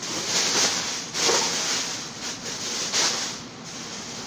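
Plastic packing wrap crinkling and a cardboard box rustling as hands dig through it, in irregular surges of noise.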